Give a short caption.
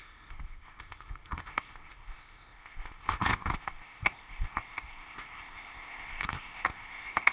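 A mountain bike clattering over a rough, rocky dirt trail on a descent. Irregular sharp knocks and rattles come as the bike jolts over rocks, over a steady rushing hiss.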